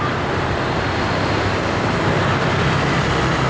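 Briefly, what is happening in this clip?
Steady city street traffic: vehicle engines running past in a continuous, even wash of noise, with some voices mixed in.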